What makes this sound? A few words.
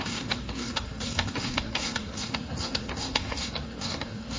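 ratchet wrench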